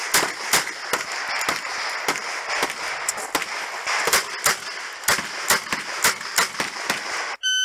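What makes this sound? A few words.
revolver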